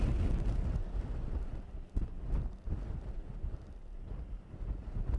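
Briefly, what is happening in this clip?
Strong wind of a ground blizzard buffeting the microphone.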